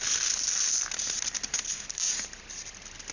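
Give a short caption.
Moose moving and feeding at a salt lick in snow.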